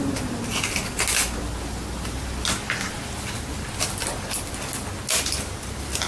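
Scissors trimming excess baking foil: a string of irregular light snips and crackles.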